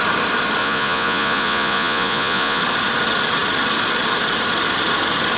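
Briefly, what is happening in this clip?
Wood lathe running steadily at speed, a constant hum, while a 1-inch skew chisel cuts along the spinning wooden spindle.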